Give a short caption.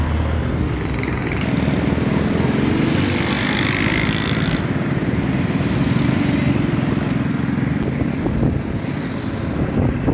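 Engine and road noise heard from a moving vehicle: a steady low rumble.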